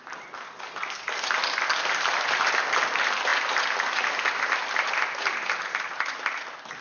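Audience applauding: many hands clapping, swelling about a second in and dying away near the end.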